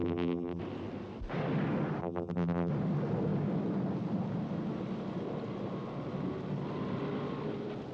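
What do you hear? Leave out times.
Steady heavy rain, with two sudden claps of thunder.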